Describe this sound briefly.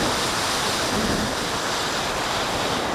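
Steady rush of airflow over the microphone of a camera mounted on the wing of a gliding electric RC sailplane.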